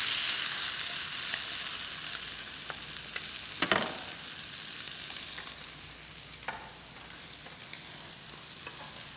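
Tilapia fillets frying in oil in a skillet: a steady sizzling hiss that slowly fades, broken by a couple of light knocks, the louder one about halfway through.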